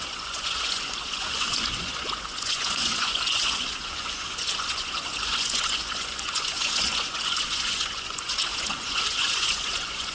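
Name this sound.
water splashing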